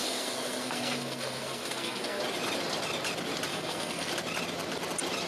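Steady running noise of a moving bus heard from inside, with a low engine hum that shifts pitch a couple of times and light rattles.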